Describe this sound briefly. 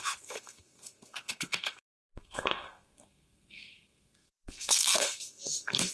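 Hands handling an old two-stroke chainsaw on a wooden workbench: a cloth rubbing over it, with scattered clicks, knocks and scrapes of its plastic and metal parts.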